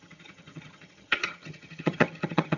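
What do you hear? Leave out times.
Kitchen knife chopping on a wooden cutting board.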